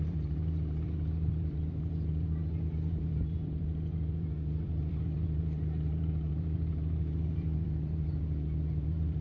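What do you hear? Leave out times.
Marine diesel engines running at a steady speed, a deep, even drone that does not change.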